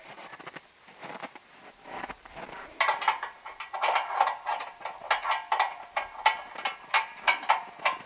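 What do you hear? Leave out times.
Steel scaffold frames clanking and rattling, with repeated knocks and metallic clinks as pins are pulled and the frame is shifted and adjusted.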